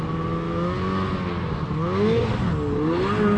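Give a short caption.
Snowmobile engines revving.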